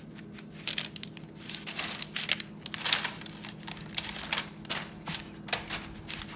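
Parchment paper crinkling and rustling in irregular bursts as hands work wooden skewers on it, starting about half a second in, over a faint steady hum.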